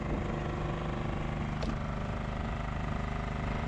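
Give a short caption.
A fishing boat's engine running steadily with a low, even knocking beat.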